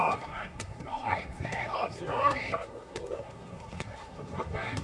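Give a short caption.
Several voices of players talking and calling out across the field, indistinct, with a few brief sharp clicks among them.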